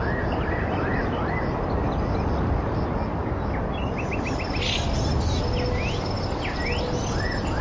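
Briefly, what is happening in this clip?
Small birds chirping outdoors, with short upward-sweeping calls repeated in quick runs, over a steady background hiss.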